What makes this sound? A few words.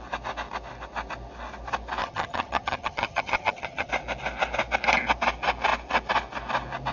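ultrasonic detector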